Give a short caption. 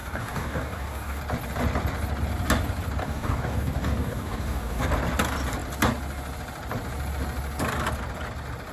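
Autocar ACX Labrie Automizer side-loading garbage truck's engine running as the truck drives up and stops, with air-brake hiss and several sharp knocks.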